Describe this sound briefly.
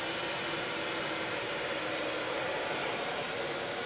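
Hand-held hair dryer running steadily, blowing onto a section of hair wound on a round brush.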